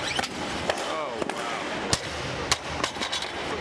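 Loaded barbell with rubber bumper plates, 140 kg, dropped from overhead after a power snatch, hitting the platform about two seconds in and bouncing, among other sharp clanks and voices.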